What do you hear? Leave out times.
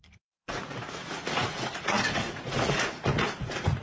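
Fast typing on a computer keyboard.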